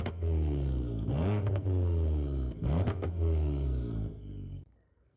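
Car engine revving hard, its pitch dipping and then sweeping sharply up twice, then cutting off about four and a half seconds in.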